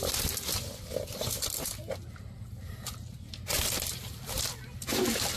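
A cast net and caught fish being handled and pulled about on dry leaves and ground: irregular bursts of rustling and crackling, the loudest a little under four seconds in.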